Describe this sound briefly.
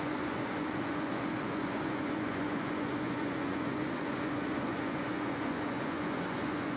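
Hydroelectric turbine-generator set running steadily at full speed (1000 rpm) under load, delivering about 820 kW. It makes a loud, even rushing noise with a steady hum that does not change.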